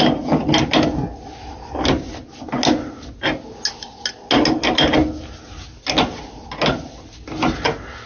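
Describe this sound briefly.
A crescent wrench turning a threading die holder by hand to cut a thread on an O1 tool-steel rod in a lathe. Irregular metallic clicks and clanks come in clusters as the wrench is worked and repositioned.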